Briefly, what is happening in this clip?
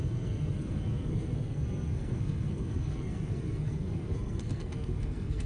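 Airliner cabin noise during the landing rollout: a steady low rumble from the jet engines and the wheels on the runway.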